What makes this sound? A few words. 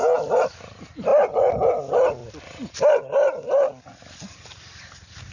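dog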